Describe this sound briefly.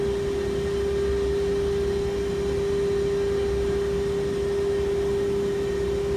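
Spindle of a 12-tool automatic tool-change CNC woodworking router running at speed, one steady high-pitched whine over a constant machine hum.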